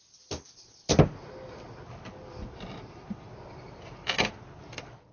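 Knocks and thumps of large planters being handled and set down, the loudest about a second in and two more near the end.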